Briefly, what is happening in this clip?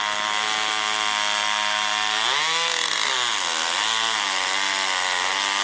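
Vintage two-stroke chainsaw running at full throttle while cutting through a log.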